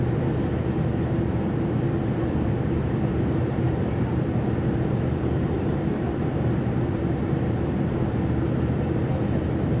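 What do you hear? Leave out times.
Steady cabin noise of a Boeing 787-9 descending: an even rush of engine and airflow noise with a steady droning hum.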